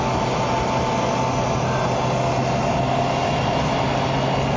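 2018 Honda CB650F's inline-four engine running at a steady cruising speed, its drone holding one even pitch, with wind rushing past.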